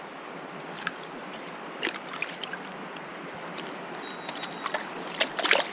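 Stream water running steadily, with scattered small splashes and ticks that bunch together near the end.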